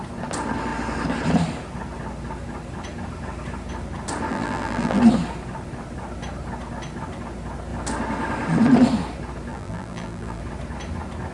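Mechanical ventilator cycling, a breath pushed through the tubing about every four seconds. Each breath is a rush of air that swells for about a second and ends in a short low puff, with faint clicks between breaths.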